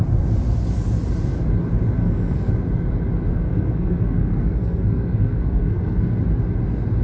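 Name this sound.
car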